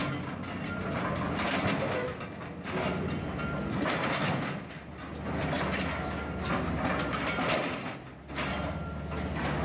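CAT excavator's concrete crusher jaw biting into and breaking up concrete slabs, with repeated bursts of crunching and grinding every second or two over the steady hum of the diesel engine.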